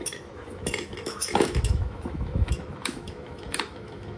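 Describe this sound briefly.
Irregular clicks, clinks and knocks of hard plastic spoons and a thin aluminium disc being handled on a desk fan, over a faint steady hum.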